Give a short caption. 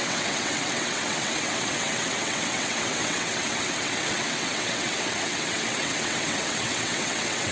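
Mumlava waterfall: mountain river water rushing and cascading over granite slabs into a plunge pool, a loud, steady rush.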